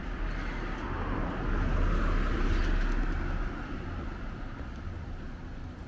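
A car driving past, its engine and tyre noise swelling to a peak about one and a half to two and a half seconds in, then fading away.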